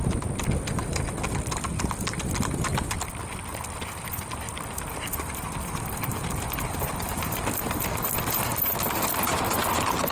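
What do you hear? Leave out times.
Hooves of gaited horses clip-clopping on an asphalt road in a fast, even singlefoot rack, several horses passing in turn, louder as each comes close.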